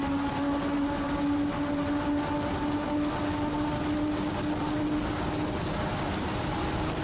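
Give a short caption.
Nissan Skyline GT-R (BNR32) RB26DETT twin-turbo straight-six at full throttle through an Amuse R1 full-titanium exhaust on an equal-length REIMAX front pipe.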